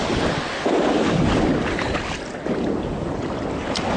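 Small surf waves breaking and washing up the sand in the shore break, with wind buffeting the microphone. A louder surge of wash comes about a second in, and a single sharp click sounds near the end.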